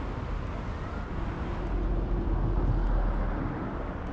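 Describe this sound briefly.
Steady outdoor traffic noise.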